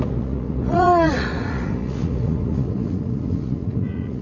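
Steady low rumble of a car driving, heard from inside the cabin. About a second in, a short hum rises and falls in pitch, and a faint short beep sounds near the end.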